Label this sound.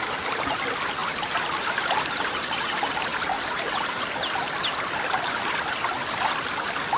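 aquarium water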